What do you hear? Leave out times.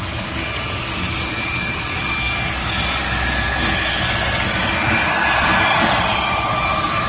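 A Bachmann Class 66 model locomotive's DCC sound decoder playing a diesel engine's running sound through its small speaker as the model runs past, with the rumble of its wheels on the track.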